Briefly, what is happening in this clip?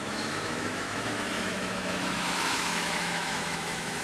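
Car driving on a wet road, heard from inside the cabin: a steady low engine hum under tyre hiss.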